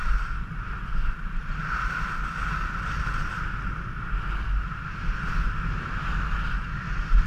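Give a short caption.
Skis sliding and scraping over hard-packed piste snow on a downhill run.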